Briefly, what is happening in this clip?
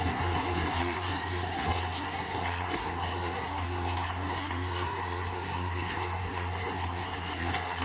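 Bulldozer's diesel engine running steadily with a low drone while it pushes stone, with metallic clanking and rattling over it.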